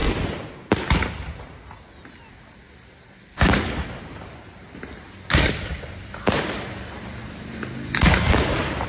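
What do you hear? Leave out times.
Aerial fireworks shells bursting in a rapid series of bangs, each with a rolling echo.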